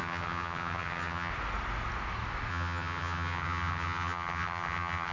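Steady low rumble and hiss of wind buffeting an action camera's microphone, with a few faint ticks.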